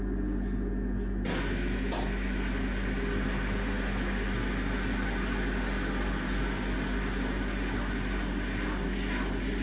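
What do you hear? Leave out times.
Washing machine running with a steady low hum.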